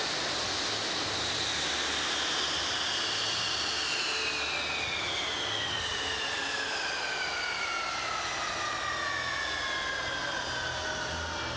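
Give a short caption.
Jet engines of the Thunderbirds' F-16 fighters running on the ramp with a steady high whine.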